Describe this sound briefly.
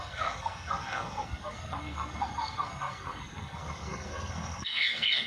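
Outdoor ambience full of short, repeated chirping animal calls.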